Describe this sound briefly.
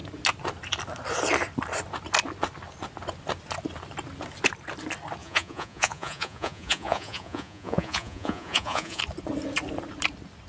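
Close-miked chewing and small wet mouth clicks from a man eating rice and pork curry by hand, an irregular run of quick crackles that goes on throughout.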